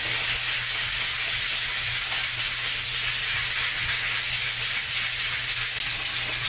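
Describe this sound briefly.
100-grit sandpaper rubbed by hand over a maple rifle stock in fast, even back-and-forth strokes, a steady scratchy hiss. The wood is being sanded smooth of small blemishes to prepare it for its first coat of stain.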